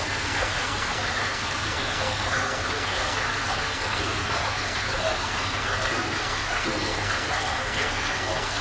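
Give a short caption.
Aquarium filtration running: a steady rush of water with a low, even hum underneath.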